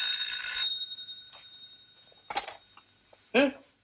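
Telephone bell ringing: one ring of about a second right at the start, its tone then dying away over the next couple of seconds.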